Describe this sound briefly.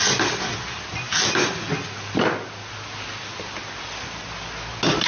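A large kitchen knife chopping lemongrass stalks on a wooden cutting board.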